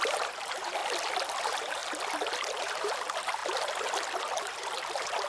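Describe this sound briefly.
Running water of a small rocky stream.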